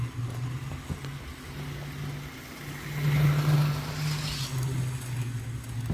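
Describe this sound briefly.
Model train locomotive running around a circle of sectional track.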